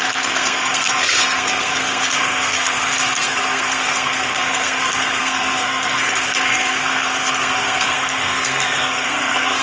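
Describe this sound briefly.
Hot oil in a wok sizzling.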